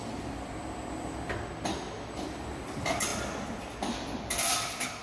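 ERBEND MFAS 3230 CNC servo folder working a fold, with mechanical clicks and clunks, then a long strip of thin sheet metal rattling and scraping as it is pulled out of the machine, loudest about four and a half seconds in.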